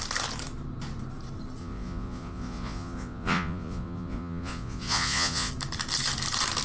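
Upper Deck hockey card packs being torn open, the foil wrappers crinkling in rustling bursts at the start and again over the last few seconds. A single sharp tap comes about three seconds in.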